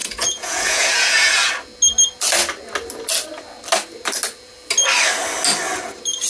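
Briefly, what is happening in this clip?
Hands working a Yonex ES5 Pro badminton stringing machine and string.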